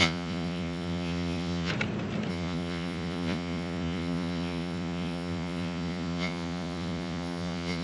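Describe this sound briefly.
Metal parts of a portable disc golf basket clinking and knocking as they are fitted together: a handful of scattered clinks.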